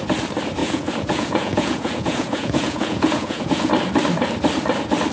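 Silver-plated copper daguerreotype plate being burnished face down on a velveteen-covered board: quick back-and-forth rubbing strokes in an even rhythm, polishing the plate before it is sensitized.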